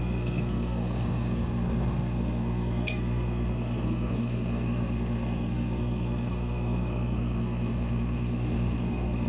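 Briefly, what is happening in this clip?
Steady machine hum made of several constant tones from a powered-on laser engraving machine and its equipment.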